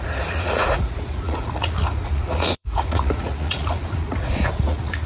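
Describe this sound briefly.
Close-up sound of a person biting and chewing cooked mutton goat head: many short, irregular sharp mouth and bite sounds over a steady low hum.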